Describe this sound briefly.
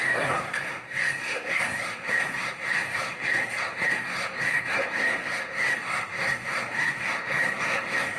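Flat file scraping back and forth across the edge of a mild steel strip clamped in a bench vise, in steady repeated strokes. The filing shapes the hacksawn edge into a groove for a butt weld.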